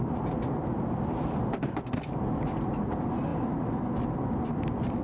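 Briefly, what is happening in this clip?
Police squad car driving, its road and engine noise heard from inside the cabin as a steady rumble, with scattered light clicks and knocks.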